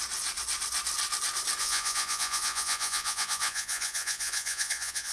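A toothbrush loaded with soap lather scrubbing the body of a vintage Tri-ang model locomotive tender. The quick back-and-forth brushing strokes repeat steadily, several a second.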